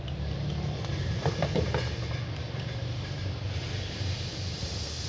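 Small plastic rocker switches handled in the hands, with three or four sharp clicks about a second in, over a steady low hum; a hiss swells near the end.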